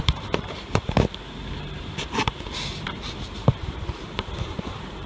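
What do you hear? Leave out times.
Metal display-frame tubes being handled and fitted together.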